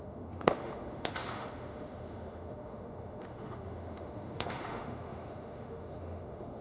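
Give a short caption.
Baseball batting practice.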